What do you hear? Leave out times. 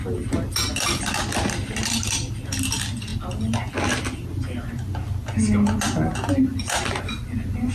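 Thin metal tubes of a flat-pack shoe rack clinking and tapping against each other as they are picked up and handled.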